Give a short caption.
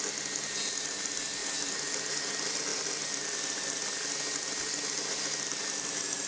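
Cheap mini bench grinder running steadily while a metal miner's lamp is held against its buffing wheel: a steady motor whine with a slightly wavering high tone and the hiss of the polishing.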